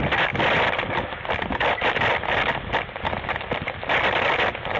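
Mountain bike rattling and clattering down a rough forest trail, a dense run of knocks and jolts over a steady rush of wind and tyre noise, picked up by a camera mounted on the bike. It eases slightly near the end.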